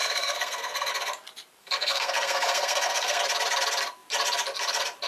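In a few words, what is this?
file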